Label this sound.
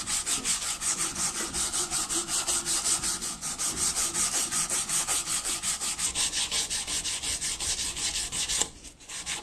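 file and sandpaper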